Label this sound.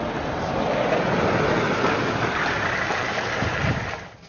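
vehicle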